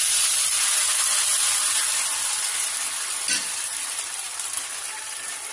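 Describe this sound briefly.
Thin rava dosa batter poured into a hot oiled nonstick frying pan, setting off a loud sizzle that starts suddenly and slowly dies down.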